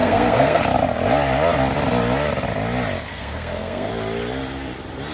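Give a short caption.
Dirt bike engine revving up and down as the rider works the throttle.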